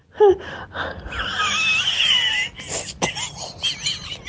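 A woman's high-pitched, wheezing laughter playing back from a phone voice message. It starts as drawn-out, wavering squeals and breaks into quick gasping bursts of about four a second.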